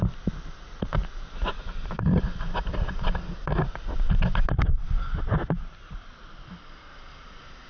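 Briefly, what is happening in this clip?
Irregular knocks and bumps of a handheld action camera moving against wet rock, over a steady rush of flowing water.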